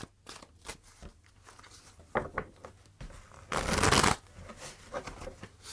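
A tarot deck being shuffled by hand, with a run of soft, short card flicks and one louder rush of cards sliding against each other about three and a half seconds in.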